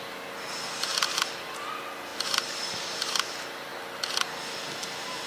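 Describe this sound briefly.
Camera shutters firing in short rapid bursts, about five clusters of clicks, over a steady faint background hum.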